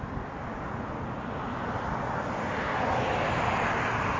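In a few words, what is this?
freight train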